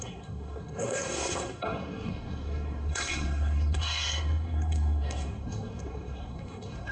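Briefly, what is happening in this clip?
Metal spoon clinking and scraping against a ceramic soup bowl as broth is scooped up, with short sips and chewing in between; the clinks come irregularly, a dozen or more in all.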